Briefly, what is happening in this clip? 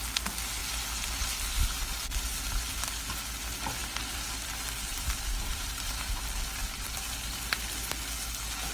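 Chopped onions, tomatoes, garlic and curry leaves sizzling steadily in hot oil in a non-stick pan, stirred with a slotted spatula that gives a few light clicks against the pan.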